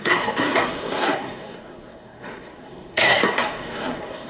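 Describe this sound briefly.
Metal ladle scraping and clanking against a large aluminium pot while mixing raw marinated chicken pieces. There are a few separate strokes.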